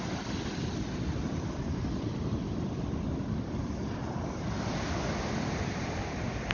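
Ocean surf breaking and washing up the sand in a steady wash, with wind buffeting the microphone. A brief sharp click near the end.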